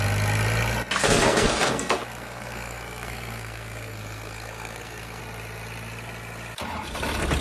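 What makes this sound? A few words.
tractor engine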